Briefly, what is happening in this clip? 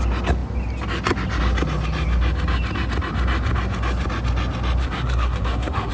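A boxer dog panting rapidly with her mouth open, winded from chasing a ball. She pauses briefly a couple of times.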